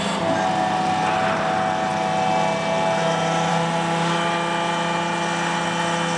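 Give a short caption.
Hydraulic pump and motor of a 25-ton forging press running with a steady whine under load as the ram upsets a hot steel billet.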